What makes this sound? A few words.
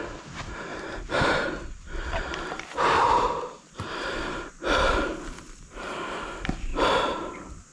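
breathing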